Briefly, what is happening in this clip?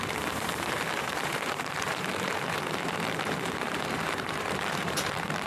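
Rain pattering steadily, a dense even crackle of drops.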